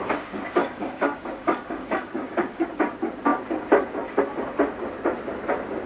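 LMS Class 4F 0-6-0 steam locomotive working, its exhaust beating steadily at about two chuffs a second.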